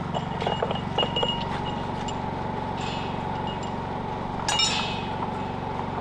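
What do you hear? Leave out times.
Steady mechanical hum.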